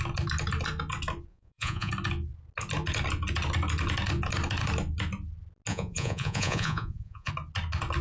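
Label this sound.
keyboard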